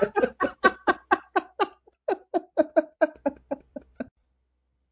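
Two men laughing: quick, even bursts of laughter, about five a second, that grow fainter and stop about four seconds in.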